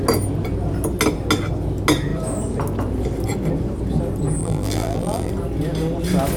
Av. Paulista - Bela Vista, São Paulo - SP, 01311-903, Brasil - Cafeteria SESC 10h da manha - SESC Paulista
10h da manha de uma quarta feira nublada, a cafeteria do SESC Paulista encontra-se calma e ocupada por clientes que ali se sentam para tomar seu café da manha. Os talheres, as xícaras, os copos e os pratos nao emitem som pelo ambiente a todo momento. Junto destes, a maquina de expresso e os clientes conversando ecoam pelo estabelecimento no alto de uma das avenidas mais movimentadas da capital paulista.
Gravado com o TASCAM DR-40 sobre a mesa do local, com o proprio microfone interno.
- Bela Vista, São Paulo - SP, Brazil, 5 September 2018, 10:00